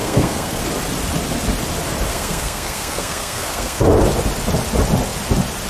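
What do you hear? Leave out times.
Thunderstorm: steady rain with thunder rumbling several times.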